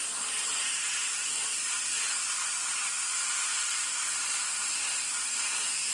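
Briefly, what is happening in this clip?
Pressure-pot sandblaster nozzle hissing steadily as fine abrasive is blasted against the louvers of a 1936 Ford truck hood.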